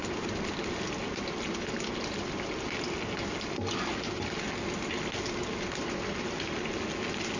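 Zucchini boats frying in melted butter in a stainless steel skillet: a steady sizzle with many small crackles. A fork knocks against the pan once, about three and a half seconds in.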